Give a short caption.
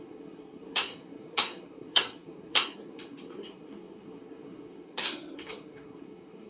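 Hand hammer driving a tapered steel drift through a hole in a red-hot bar on the anvil.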